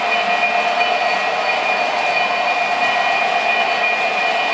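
O-gauge model freight trains running on three-rail track: a steady rolling rumble of wheels with a steady high hum over it.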